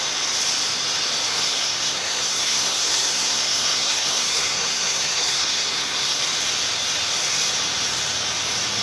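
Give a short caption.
Steady, loud hissing noise that holds even and unbroken, strongest in the high range, with no other sound standing out.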